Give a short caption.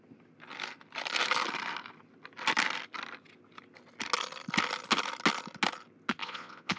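Handling noise.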